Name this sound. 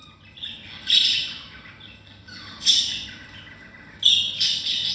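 budgie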